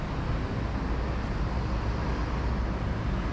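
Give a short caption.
City street traffic noise: a steady wash of passing cars and buses.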